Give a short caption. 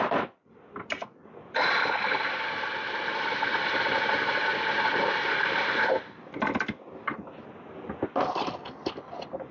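Several sharp knocks and clacks of espresso gear being handled.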